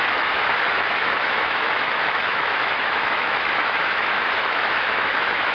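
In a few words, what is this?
audience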